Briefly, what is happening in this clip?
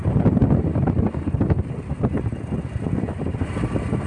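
Strong wind buffeting the phone's microphone in uneven gusts, a deep rumble that keeps swelling and dropping.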